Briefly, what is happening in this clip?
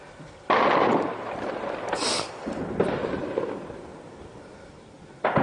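Shelling heard at a distance.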